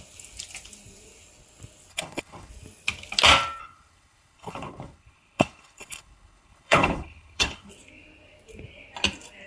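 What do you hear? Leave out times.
Marinated chicken pieces being put by hand into a ceramic-coated pan: scattered soft knocks and clacks.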